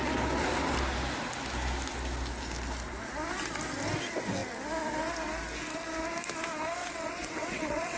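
Landxcape LX790 robotic mower's brushless electric motors whining as it cuts through tall wet grass and weeds, the pitch wavering as the load changes; the whine stands out more clearly from about halfway through.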